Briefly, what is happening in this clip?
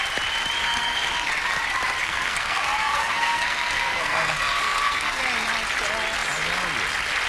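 Studio audience applauding steadily.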